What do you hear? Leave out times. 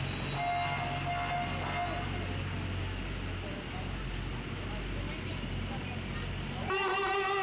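Emergency vehicle sirens wailing in long rising and falling sweeps, several overlapping at once, with short bursts of a fast warbling yelp in between, over the steady low rumble of passing truck engines.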